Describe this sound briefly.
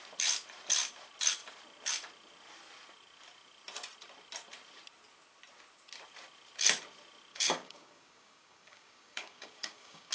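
Irregular metallic clicks and clinks of a hand tool working on the differential housing of a John Deere 300-series garden tractor's rear axle, some single and some in quick runs.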